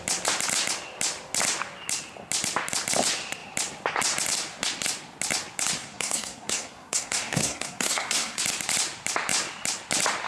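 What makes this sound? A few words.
firework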